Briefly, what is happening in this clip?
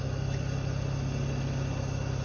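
Jeep Wrangler's engine idling steadily while the vehicle is stopped, heard from inside the cabin as a low, even hum.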